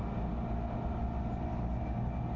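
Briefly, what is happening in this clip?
MTR Tuen Ma Line C-train running, heard from inside the car: a loud, steady drone with several whining tones that drift slightly upward, over wheel-and-rail rumble. This is the very loud, annoying strange noise this train makes when accelerating.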